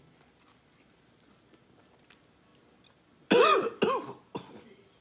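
A man coughing hard twice, about half a second apart, then once more, softer. The coughing is set off by the spicy seasoning on the corn he is eating.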